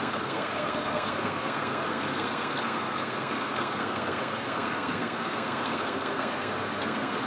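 Steady rushing background noise at an even level, with a few faint light clicks.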